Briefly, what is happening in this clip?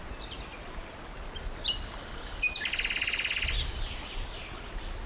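Several songbirds singing.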